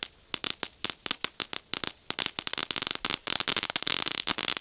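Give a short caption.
Knetterlint, a category 1 crackling-ribbon firework, burning along its length: a fast, irregular run of small sharp bangs.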